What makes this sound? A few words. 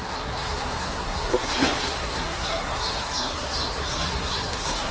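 birds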